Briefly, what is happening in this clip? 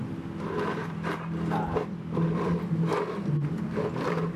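A plastic food bowl scraping and knocking on a tile floor as an Alaskan Malamute puppy noses and licks at it.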